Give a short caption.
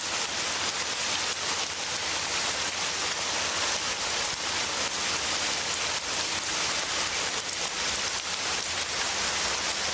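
Heavy rain falling steadily: a dense, even hiss that does not change.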